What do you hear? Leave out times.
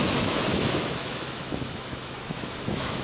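Sea surf breaking and washing up onto a sandy beach in a steady rush, with wind buffeting the microphone in low rumbles.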